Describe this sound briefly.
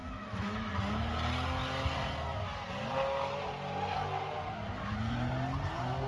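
Two drift cars sliding in tandem, their engines revving hard and swinging up and down in pitch again and again as the drivers work the throttle, with tyres squealing as they slide sideways.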